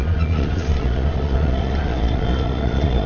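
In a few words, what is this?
diesel locomotive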